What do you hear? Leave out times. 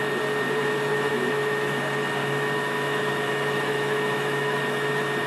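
Klarstein stand mixer's blender attachment switched on and blending spinach, oats and water into a green crepe batter.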